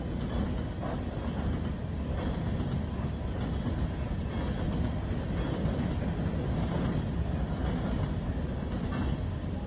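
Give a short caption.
Freight train of open-top hopper cars rolling steadily past, a continuous rumble with the wheels clicking over the rails.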